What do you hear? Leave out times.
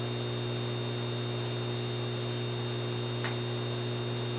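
A 150-watt high-pressure sodium lamp and its ballast running with a steady electrical hum, a deep buzz with a faint high whine above it, with the lamp fully warmed up and glowing orange.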